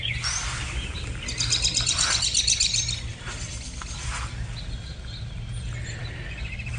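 Small birds chirping, with a quick run of repeated notes between about one and a half and three seconds in, over the steady low hum of a house air-conditioner unit running.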